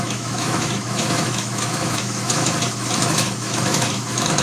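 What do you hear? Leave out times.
Atlas horizontal milling machine running, its cutter taking a slotting cut in a stainless steel piston valve while the knee is fed up by hand. A steady hum with a regular pulsing cutting sound over it.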